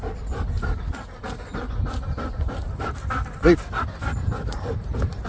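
Belgian Malinois dog panting hard, out of breath from running after a ball.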